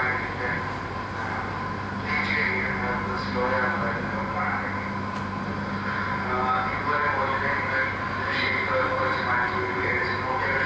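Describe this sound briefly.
Indistinct voices talking over a steady low hum, with a faint steady tone running under them.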